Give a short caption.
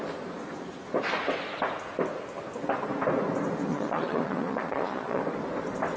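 Gunfire.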